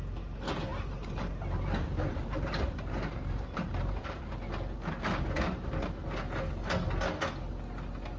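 JCB backhoe loader's diesel engine running steadily, with frequent sharp cracks and knocks as its bucket tears at a felled tree's root ball, roots, soil and stones.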